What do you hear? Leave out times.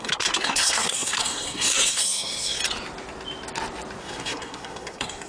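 Vintage mantel clock parts (a clock dial, a brass pendulum bob, winding keys and movement pieces) being handled, giving irregular metal clinks and knocks.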